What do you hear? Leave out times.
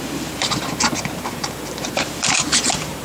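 Hands handling paper, paper mask cut-outs and a stamp on a craft table: a scatter of faint taps and paper rustles.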